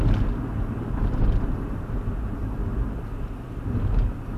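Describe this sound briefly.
Road and engine rumble of a 2015 Hyundai i20 driving steadily, heard from inside the cabin, with a few brief bumps.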